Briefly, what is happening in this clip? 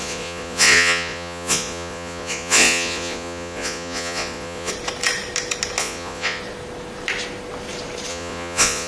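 Sporadic light clicks, taps and short scrapes of small metal parts being handled by gloved hands at a motorcycle exhaust outlet: an M4 bolt and nut being worked to crimp a rivet nut.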